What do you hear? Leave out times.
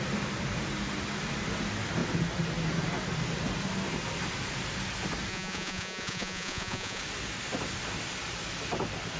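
Steam locomotive blowing off steam: a loud, steady hiss with a low hum beneath it. A couple of faint clicks come from passenger coaches rolling slowly past.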